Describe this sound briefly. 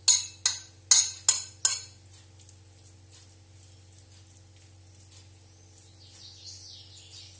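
Sharp clinks of a metal utensil against a ceramic plate and the metal ring mould as grated cucumber is scraped off onto the salad.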